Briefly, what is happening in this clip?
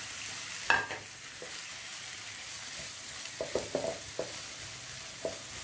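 Chopped green onions sizzling in hot oil in a frying pan, loudest as they go in and fading gradually, while a wooden spoon stirs them and clicks against the pan.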